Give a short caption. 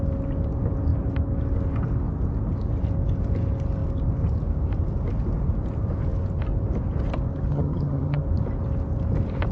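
Water swishing and lapping against a kayak hull as the kayak moves, over a steady low rumble, with a faint steady hum.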